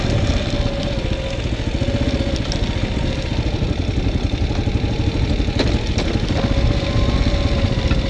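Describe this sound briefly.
Dual-sport motorcycle engine running steadily while riding a dirt trail, its note rising and falling a little with the throttle, over a continuous low rumble.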